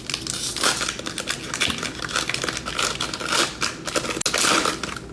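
Foil wrapper of a football trading-card pack crinkling and tearing as it is torn open by hand. The crackling is uneven, with louder crackles about a second in and again near the end.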